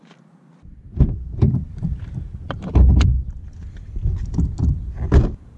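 Car door being opened and shut, a series of clicks and thuds ending in one loud thud near the end, as the bonnet release inside the car is pulled. A low rumble runs under it.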